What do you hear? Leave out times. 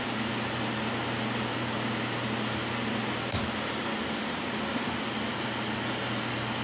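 A few sharp keystrokes on a computer keyboard.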